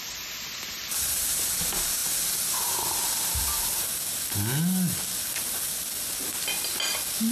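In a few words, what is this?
sizzling meat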